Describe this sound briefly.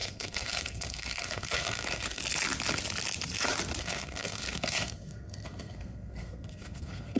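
Baseball card pack wrapper being torn open and crinkled.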